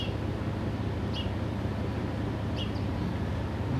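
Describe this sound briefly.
Outdoor harbor ambience.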